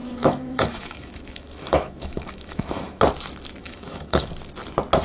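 Potato masher mashing cooked pinto beans in a plastic bowl: irregular soft knocks, about one a second, as the masher is pressed down through the beans.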